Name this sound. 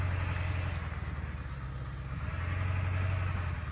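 skid steer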